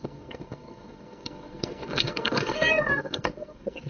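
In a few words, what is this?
cat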